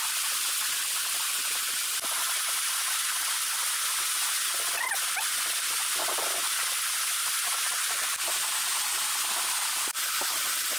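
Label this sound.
air spray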